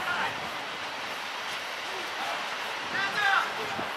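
Short distant shouts of voices across an outdoor football pitch, one near the start and a louder call about three seconds in, over a steady outdoor background hiss.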